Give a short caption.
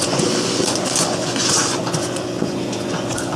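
Utility knife blade scratching and slitting the plastic shrink wrap on a phone box, with faint crinkling of the film. It comes as scattered short scratches and clicks with a few brief rustles.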